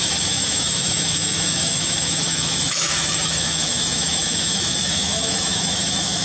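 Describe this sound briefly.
Steady outdoor ambience: a continuous high-pitched whine over an even hiss.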